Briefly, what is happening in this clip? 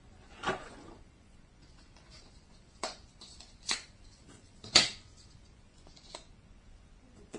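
Wooden folding whiteboard easel being handled on a table: the pine frame and legs knock, click and rub against each other and the tabletop, with stretches of scraping and several sharp clicks.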